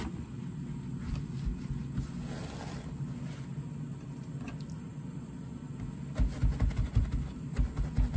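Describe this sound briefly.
Kitchen cooking sounds over a steady low rumble.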